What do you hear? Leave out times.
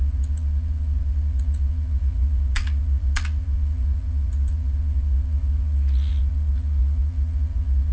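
Steady low electrical hum, with a few scattered clicks of a computer keyboard and mouse.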